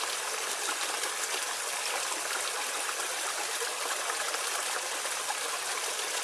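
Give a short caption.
Small rocky stream splashing and trickling over stones in a short cascade into a shallow pool: a steady, even rush of water, light in the bass, with no breaks.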